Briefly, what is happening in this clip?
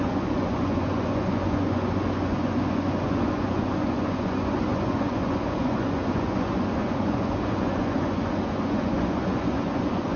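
Steady rush of water, a rocky mountain stream pouring into a pool, an even noise that holds unchanged throughout.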